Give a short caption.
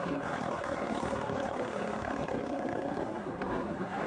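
Zetor Crystal 10145 Turbo tractor's turbocharged diesel engine running hard, pulling a loaded trailer through deep mud.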